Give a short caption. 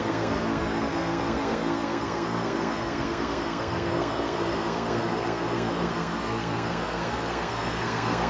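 de Havilland Canada DHC-3 Otter floatplane taxiing on the water: a thin turbine whine over a propeller drone, slowly growing louder.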